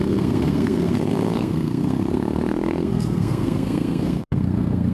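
Motorcycle engine running on the move, its pitch rising as it speeds up between about one and three seconds in. The sound cuts out completely for an instant near the end.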